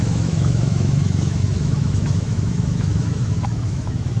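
Steady low engine rumble of a running motor vehicle, with a few faint clicks.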